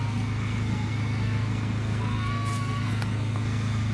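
Two-stroke engine of a backpack motorized mist sprayer running steadily at high speed, a constant loud drone.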